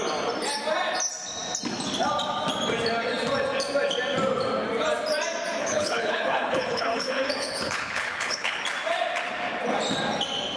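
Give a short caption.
Basketball game sounds in a gym: the ball bouncing on the hardwood court amid voices calling out, echoing in a large hall.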